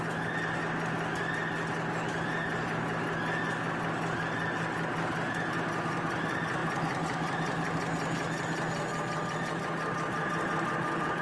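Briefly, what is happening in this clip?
Automatic napkin folding and packaging machine running.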